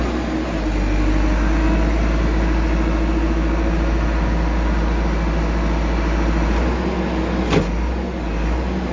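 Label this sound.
backhoe engine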